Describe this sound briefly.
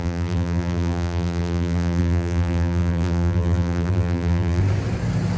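Steady low rumble of vehicle engines and street traffic, with some wind noise.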